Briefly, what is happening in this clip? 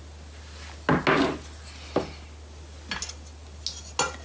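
Soft brushing as wax is rubbed onto a chalk-painted terracotta pot.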